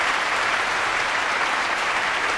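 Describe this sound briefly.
Large concert-hall audience applauding, a steady, even clapping that holds its level throughout.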